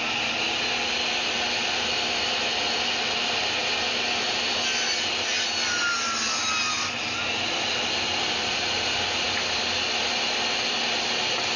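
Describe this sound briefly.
Portable table saw running continuously as it rips wooden fence pickets into strips.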